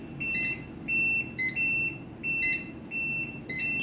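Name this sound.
sterilizer buzzer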